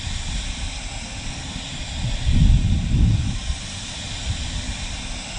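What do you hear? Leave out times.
Compressed-air paint spray gun spraying in passes.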